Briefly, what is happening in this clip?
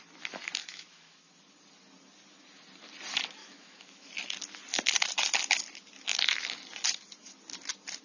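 A cat scrabbling and scratching on a fabric sofa cover while wrestling a fur toy mouse.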